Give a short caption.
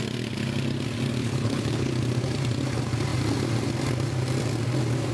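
Quad bike (ATV) engines running as the machines drive up a shallow river.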